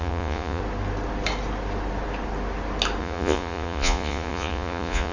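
A metal spoon clicks a few times against a ceramic soup bowl while someone eats and chews quietly, over a steady low hum.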